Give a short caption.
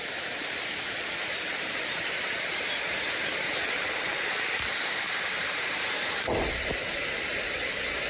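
Steady rushing of a small mountain waterfall and stream.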